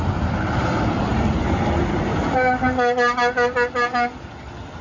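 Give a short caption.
Truck air horns sounded over diesel truck engines and passing traffic.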